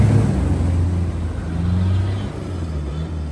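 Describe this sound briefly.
Off-road vehicles driving through deep floodwater across a ford, in three cuts. First, water rushing and splashing around a new Land Rover Defender.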